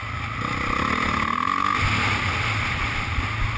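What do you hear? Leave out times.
Motocross bike engine under riding load, revving up hard and easing off again and again as the throttle is opened and closed around the dirt track.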